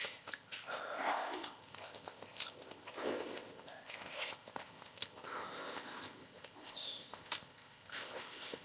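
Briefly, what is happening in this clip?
Close-up eating sounds of rice and stuffed eggplant curry eaten by hand: chewing and wet mouth clicks and smacks, with fingers squishing rice into the gravy.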